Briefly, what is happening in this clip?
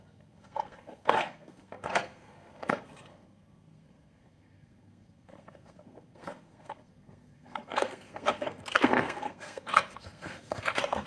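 Cardboard box of an Emco Blox toy dump-truck set being opened by hand and its hard plastic building-block parts pulled out and handled: irregular scrapes, rustles and plastic clatters.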